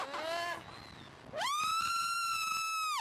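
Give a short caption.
A rider on a Sling Shot catapult ride screaming: a short falling cry.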